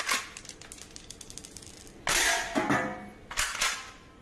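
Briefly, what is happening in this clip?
Toy guns firing: a string of about ten sharp shot sounds at uneven intervals, each with a brief ringing tail.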